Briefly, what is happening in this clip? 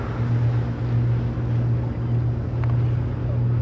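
An engine running steadily at the unloading of an otter trawler.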